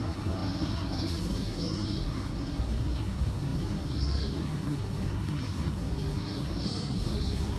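Small birds chirping repeatedly in short high twittering phrases, over a steady low background hum.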